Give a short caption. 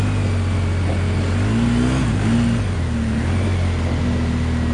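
Polaris Sportsman Highlifter ATV engine running as the quad is ridden, its pitch rising and falling several times with the throttle.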